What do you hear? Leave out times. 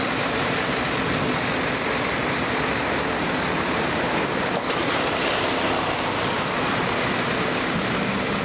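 Heavy diesel machinery running steadily: an asphalt paver laying asphalt while a tipper truck, bed raised, feeds it. A continuous loud engine hum.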